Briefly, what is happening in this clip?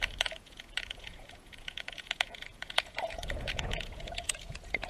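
Water heard through a camera held underwater: many sharp clicks and crackles, with two muffled rumbling surges of moving water.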